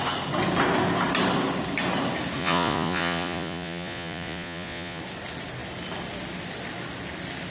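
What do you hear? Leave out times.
Steel ladle clanking against a steel wok while stir-frying, about seven knocks in quick succession, over a steady hiss of sizzling food. A brief metallic ring sounds just before the knocks.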